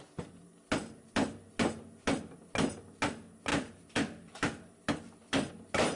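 Rubber mallet hammering a brake caliper bracket to drive out a seized caliper slide pin. It strikes about a dozen steady blows, roughly two a second, each a sharp knock with a short ring.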